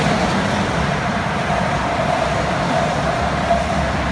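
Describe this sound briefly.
A long rolling-highway freight train, lorries carried on low-floor wagons behind red electric locomotives, passing through a station.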